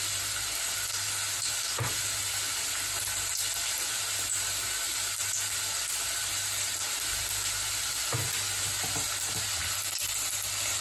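Arancini rice balls deep-frying in a saucepan of hot oil: a steady sizzle with scattered crackles, one sharp crack about two seconds in. Near the end, tongs click against the balls and pan as they are turned and lifted out.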